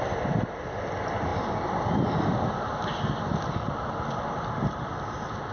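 Wind buffeting a phone's microphone outdoors: an uneven low rumbling rush with several stronger gusts.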